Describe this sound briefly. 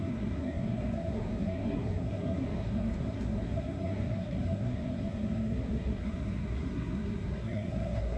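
Jet airliner's engines heard from inside the cabin while taxiing.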